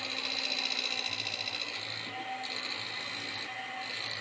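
Electric hand mixer running steadily, its beaters whisking an egg and sugar batter in a bowl, with two brief dips in the whir.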